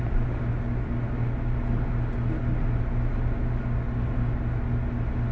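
A steady low machine hum, with no clear sound of handling over it.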